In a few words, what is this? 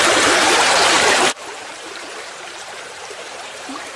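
waterfall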